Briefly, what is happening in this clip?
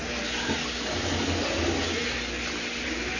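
Close-up chewing and crunching of crispy fried chicken, a steady crackly crunch with a few sharper crackles.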